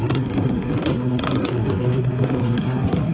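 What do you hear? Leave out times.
Diesel railcar running along the track, heard from the driver's cab: a steady engine drone under a continuous rattle of wheels on rail, with irregular clicks and knocks.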